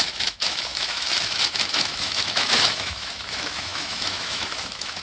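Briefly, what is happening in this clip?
Crumpled newspaper crinkling and rustling as a milk glass oil-lamp top is unwrapped by hand.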